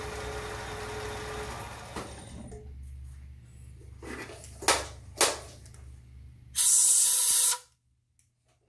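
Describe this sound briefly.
Metal-turning lathe running steadily with a constant whine.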